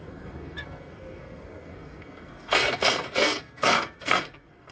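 Hand ratchet wrench clicking in about five quick strokes about halfway through, tightening a bolt on an aluminium tank mounted in the engine bay.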